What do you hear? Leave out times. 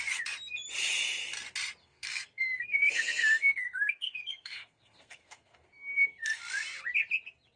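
White-rumped shama singing: short phrases of clear, gliding whistled notes broken by pauses, alternating with brief harsh, noisy notes.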